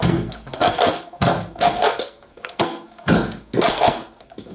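About a dozen sharp plastic clacks and thunks, roughly two a second, with the loudest near the end: a Nerf Modulus Mediator foam-dart blaster being worked and fired, with darts knocking into the can targets.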